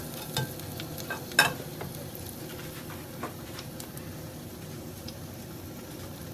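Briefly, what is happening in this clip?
Chicken inasal sizzling on a wire rack: a steady hiss of cooking fat with scattered crackles and pops.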